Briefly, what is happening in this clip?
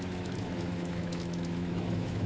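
A Lada rally car's four-cylinder engine run hard across a grass field, its pitch holding steady, falling and rising again as it is revved.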